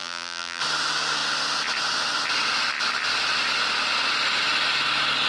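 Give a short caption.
Aerobatic biplane's piston engine and propeller running under power, heard from inside the cockpit, its pitch and loudness shifting as the aircraft manoeuvres.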